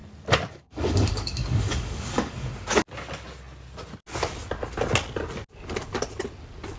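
Cardboard box being handled and opened: scraping, rustling and a few sharp knocks as it is set down and its flap is pulled, broken by several abrupt cuts.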